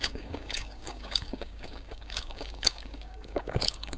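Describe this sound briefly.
Close-miked eating sounds: repeated crunchy bites into the crisp, pan-fried crust of a large stuffed flatbread, with chewing between bites and an irregular crackle throughout.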